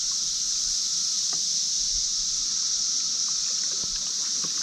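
Steady high-pitched hiss of outdoor creek ambience, with a few faint taps and knocks.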